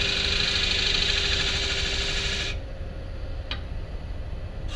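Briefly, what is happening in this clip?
Wood lathe running with a steady motor hum while a hand-held turning tool cuts into a spinning figured-maple blank.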